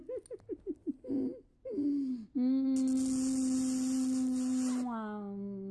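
A woman laughing in short, broken bursts, then holding one long, steady vocal note from about halfway through, with a hiss over it; the note drops slightly in pitch near the end.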